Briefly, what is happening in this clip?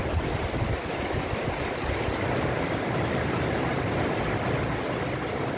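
Heavy rain drumming on corrugated metal roofing sheets.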